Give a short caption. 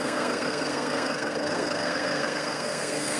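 Axminster Trade AT152OVS oscillating bobbin sander running steadily. A piece of thick oak is pressed by hand against its 100-grit sanding bobbin, and a shifting hiss of abrasive on wood rides over the motor's constant hum. The machine takes the 40 mm oak without struggling.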